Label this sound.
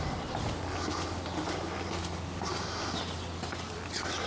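footsteps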